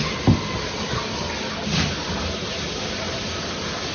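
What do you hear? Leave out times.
Kitchen tap running into a sink while dishes are washed by hand, a steady hiss of water with a few light knocks and clinks.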